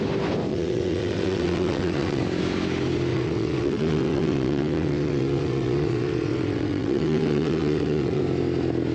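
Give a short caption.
Ducati Monster 1200S's 1198 cc L-twin engine on track, revs climbing and falling with several gear changes, under steady wind and road rush.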